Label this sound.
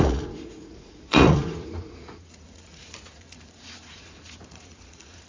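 bench vise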